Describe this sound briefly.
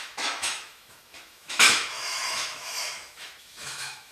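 Metal folding roller stands clanking and rattling as they are handled, unfolded and set down on a concrete floor: several sharp metal knocks with lighter rattles between them.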